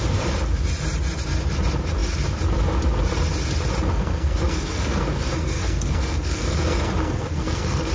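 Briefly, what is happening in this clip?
Heavy rain and rushing floodwater, a loud steady noise.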